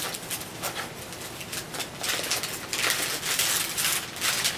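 Wrapping paper rustling and tearing as presents are unwrapped by hand, in short scratchy spells, loudest about three seconds in and again near the end.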